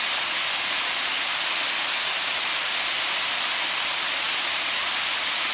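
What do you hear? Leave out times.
Small waterfall cascading down rock ledges.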